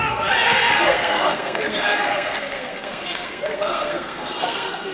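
A football struck hard in a shot at goal, one sharp thud right at the start. Several shouting voices follow and fade over the next few seconds.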